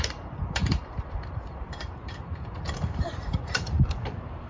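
A few sharp metallic clicks and knocks from a lug wrench being worked on a car wheel's lug nuts as they are loosened, loudest near the start and about four seconds in.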